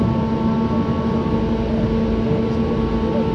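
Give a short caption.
Roller coaster lift mechanism hauling the train backwards up the incline: a steady mechanical drone made of several held tones over a rumble.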